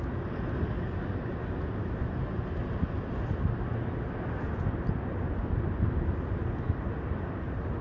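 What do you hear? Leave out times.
Steady urban traffic noise from a multi-lane road: engines and tyres of passing cars and trucks, an even hum with no break.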